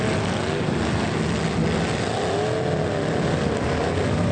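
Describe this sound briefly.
Several demolition-derby truck engines running and revving hard at once, their pitches rising and falling and overlapping without a break.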